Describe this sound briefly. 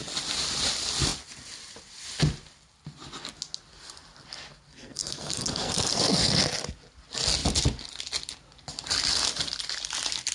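Packaging being unwrapped by hand: pink anti-static bubble wrap and packing tape crinkling and tearing, with a taped cardboard box being handled. The rustling comes in irregular bursts with sharp clicks and short quiet pauses.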